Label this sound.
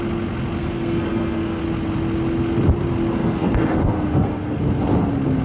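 vehicle engine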